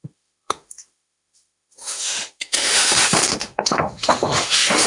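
A couple of faint taps, then from about two seconds in a loud, irregular rustling and scraping noise.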